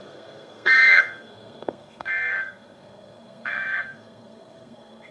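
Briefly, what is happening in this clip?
Three short data bursts from a Midland weather alert radio's speaker: the NOAA Weather Radio SAME end-of-message code that closes a warning broadcast.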